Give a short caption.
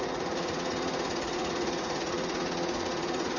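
Steady, unchanging mechanical whirring and clatter of a film projector running, the only sound on a silent game film's transfer.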